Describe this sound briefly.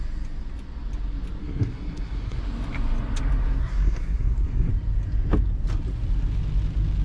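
Car driving on a rain-wet road, heard from inside the cabin.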